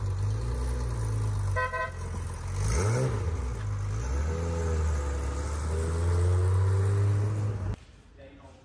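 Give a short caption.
Air-cooled Porsche 911 flat-six engine being blipped, about five sharp rises and falls in revs between stretches of steady low-speed running as the car pulls away and drives off.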